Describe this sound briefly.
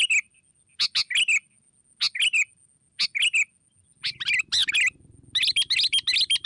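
Sooty-headed bulbul (kutilang) calling.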